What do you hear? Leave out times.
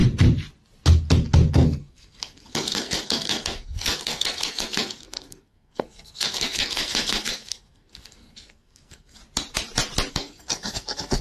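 Crinkly printed wrappers being peeled and torn off ball-shaped toy lollipops, in several bursts of crackling, amid many sharp taps and clicks of fingers on the hard plastic shells.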